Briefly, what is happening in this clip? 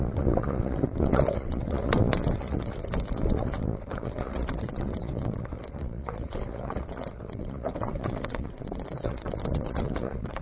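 Mountain bike rolling fast down a dry dirt and rock singletrack: tyres crunching over gravel, the bike rattling over bumps, and wind buffeting the camera's microphone. The noise rises and falls with speed.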